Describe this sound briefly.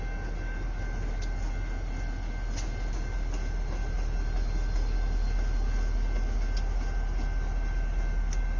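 Bangor & Aroostook diesel locomotive running light with no cars behind it, its engine giving a steady low rumble that swells as it passes.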